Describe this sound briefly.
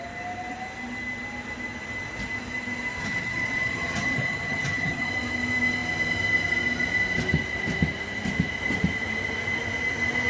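Southern Class 377 Electrostar electric multiple unit pulling away from the platform, its motor whine rising in pitch as it gathers speed.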